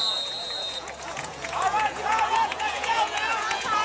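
A referee's whistle blows one steady blast that stops about a second in, followed by many voices shouting from the crowd.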